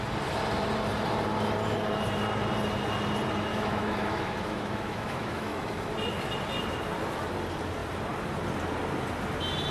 New Howrah Bridge Approach Rd, Gulmohar Railway Quarters, Mali Panchghara, Howrah, West Bengal, Inde - Howra Bridge - Ambiance
Howrah Bridge
Ambiance sur le pont